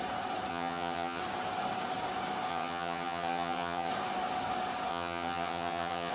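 Steady whoosh of cooling fans with a faint steady whine, from a 3.5 kW RF amplifier running in AM mode.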